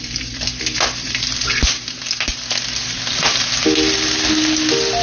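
Sliced onion sizzling in hot vegetable oil in a nonstick wok, the hiss building as the onion goes in and is stirred with a silicone spatula. Scattered clicks and one sharp knock about two seconds in.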